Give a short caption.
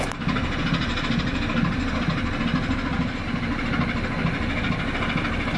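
Diesel engine of a loaded inland cargo ship running as the vessel passes.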